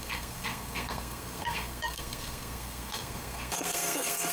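Light clicks and clinks of metal chopsticks against a ceramic salad bowl, scattered about every half second. About three and a half seconds in, a louder background with a steady hum comes in.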